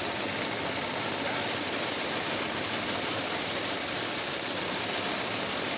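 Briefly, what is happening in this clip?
J190NL engine running steadily, driving a paddy thresher's drum as rice stalks are fed in and threshed. The loud mechanical din holds even throughout.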